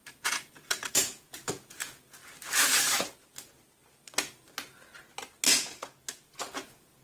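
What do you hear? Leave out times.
Plastic multi-disc DVD case being handled: irregular sharp clicks and taps of hard plastic disc trays and discs, with short scraping rustles, coming in clusters separated by pauses.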